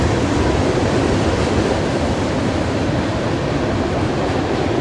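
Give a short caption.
A freight train's cars rolling past, a steady, loud rumble of steel wheels on the rails.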